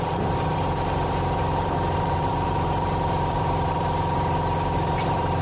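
Workshop piston air compressor running: a steady, even hum, with a faint knock or two.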